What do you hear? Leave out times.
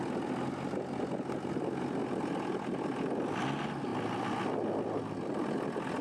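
Ford 6.0L V8 diesel engine of a 2003 F350 Super Duty pickup idling steadily.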